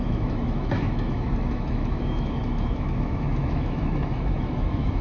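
Steady engine drone of fire apparatus running at the fireground, with a faint constant hum. A single sharp knock cuts through about a second in.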